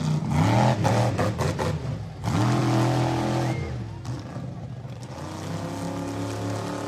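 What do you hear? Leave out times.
Monster truck engine revving hard and falling back again and again.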